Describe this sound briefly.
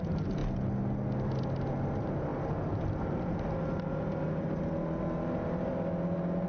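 A Peugeot 206's stock 1.6-litre four-cylinder engine, heard loud from inside the cabin under hard driving, its pitch rising and falling with throttle and gear changes.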